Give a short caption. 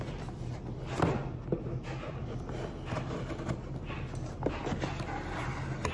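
Cardboard mailer box being cut open with scissors and handled.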